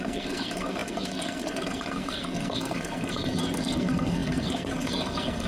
A water duct running from a public fountain.